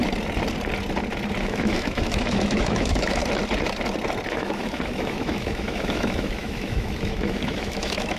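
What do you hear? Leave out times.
Scott Spark RC mountain bike ridden over a rough trail: steady tyre and rolling noise with scattered knocks and rattles.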